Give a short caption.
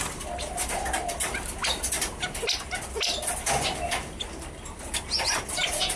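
Caged California quail calling softly in short low phrases while moving about on the wire floor, with scattered sharp taps.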